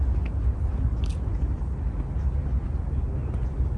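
Outdoor background rumble in a city park, low and steady, with a couple of faint short high chirps about half a second and one and a half seconds in.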